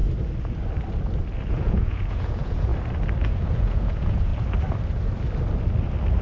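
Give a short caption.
Wind buffeting the microphone of a camera on a mountain bike moving along a forest trail, a steady low rumble, with a few faint clicks and rattles from the bike and its tyres on the ground.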